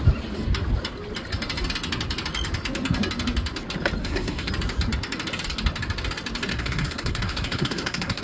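Hand-cranked boat trailer winch being wound in, its ratchet pawl clicking fast and evenly as the strap pulls the boat up onto the trailer; the clicking gets louder and steadier about a second in.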